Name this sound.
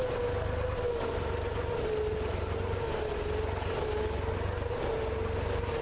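boat engine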